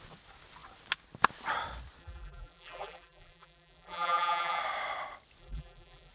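A person's long, loud exhale, like a heavy breath, about four seconds in, after two sharp clicks and a shorter breath a second or two in.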